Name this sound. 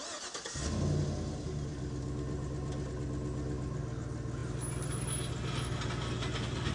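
vehicle engine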